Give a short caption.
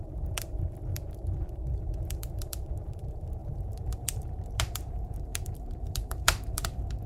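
Wood fire crackling in a wood stove, with frequent irregular sharp pops and a few louder ones, over a steady low rush of blizzard wind.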